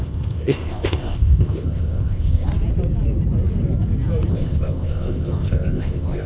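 Indistinct, distant chatter of baseball players and onlookers over a steady low rumble, with a few faint knocks.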